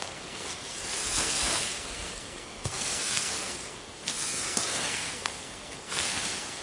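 Hand scythe swishing through tall, lush grass in steady mowing strokes, about one swish every second and a half.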